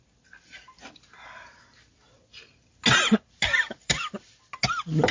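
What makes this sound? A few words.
cough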